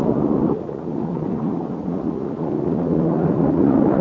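Steady rumbling roar of jet aircraft in flight, dipping a little under a second in and slowly building back up.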